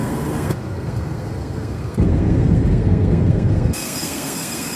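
Steady vehicle noise in several short clips cut together, with a louder, deeper stretch of noise in the middle.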